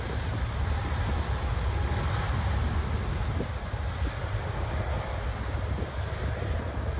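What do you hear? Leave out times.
Boeing 777 jet engines at takeoff power on the takeoff roll.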